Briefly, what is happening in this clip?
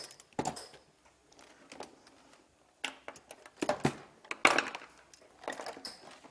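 Test leads and instruments handled in an open metal test-equipment case: scattered clicks, rattles and knocks.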